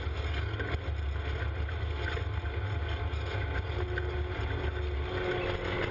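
UTV driving along a rough dirt trail: its engine running steadily under wind buffeting the microphone. The low rumble eases about five seconds in.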